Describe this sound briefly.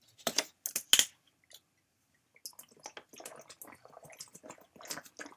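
A person drinking water from a clear plastic bottle in long swallows, with many small gulping and liquid sounds and light crinkling of the plastic.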